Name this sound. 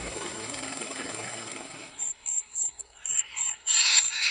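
helicopter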